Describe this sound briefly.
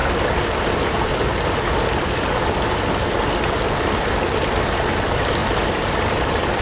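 Waterfall: falling water splashing in a steady, even rush with no breaks or changes.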